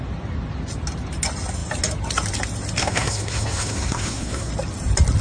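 Water spraying and splashing from a step-on, paw-pedal dog water fountain as a dog drinks from the spout, with many small irregular clicks. A few loud, dull thumps come near the end.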